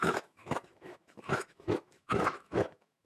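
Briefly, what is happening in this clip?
Close-miked biting and chewing of matcha-powder-coated ice.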